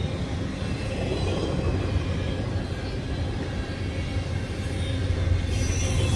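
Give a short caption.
Double-stack intermodal freight train's container well cars rolling past: a steady, loud rumble of wheels on rail.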